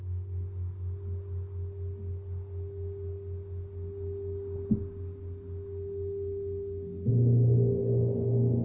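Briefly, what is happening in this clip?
Singing bowls ringing in pure, slowly swelling and fading tones.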